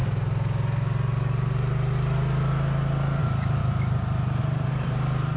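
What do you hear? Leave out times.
Rented golf cart driving along a paved road: a steady, loud rumble of the cart running.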